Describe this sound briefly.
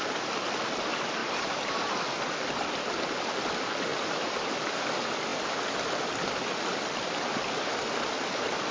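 Steady rushing water noise, even and unbroken.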